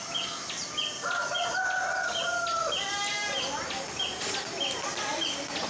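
A rooster crowing once, a long call of about two seconds that falls away at the end, over a high chirp repeating steadily about every two-thirds of a second.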